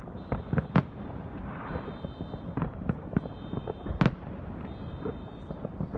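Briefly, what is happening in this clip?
A fireworks display: aerial shells and rooftop pyrotechnics going off in rapid, irregular succession, sharp bangs one after another over a continuous low rumble.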